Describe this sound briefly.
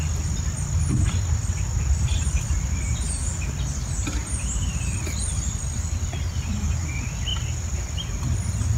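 Outdoor ambience.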